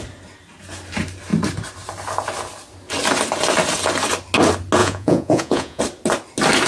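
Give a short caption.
Kitchen handling sounds from metal measuring spoons, spice containers and a plastic dish on a counter.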